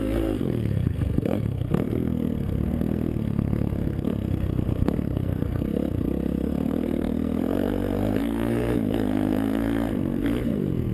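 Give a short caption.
Honda CRF450 dirt bike's single-cylinder four-stroke engine at full riding load, revving up and falling back over and over as the throttle is worked around a motocross track, heard close from the rider's helmet.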